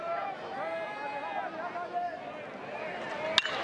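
Ballpark crowd murmur with voices calling out. About three and a half seconds in comes a single sharp crack of a metal college bat striking the pitch for a home run.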